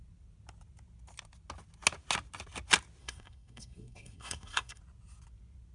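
Plastic cassette tape cases clicking and clacking as they are handled and pulled from a rack: a string of sharp clicks, the loudest a little after one and a half and two and a half seconds in.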